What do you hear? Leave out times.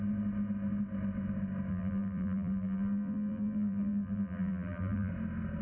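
Motorcycle engine running while riding along a road, steady for long stretches.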